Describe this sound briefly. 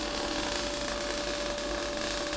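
MIG welding arc on a steel fillet joint, crackling steadily as the bead is run.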